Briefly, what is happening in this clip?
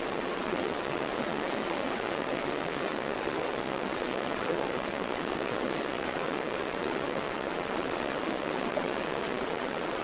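River rapids rushing steadily, an even wash of water noise.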